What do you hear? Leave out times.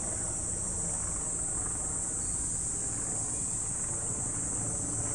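Steady high buzzing of a summer cicada chorus, with the low, steady rumble of road traffic underneath.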